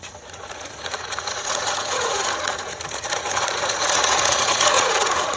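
Toy remote-control car's small electric motor and plastic gears whirring as it drives over dirt, getting louder toward the end and then cutting off suddenly.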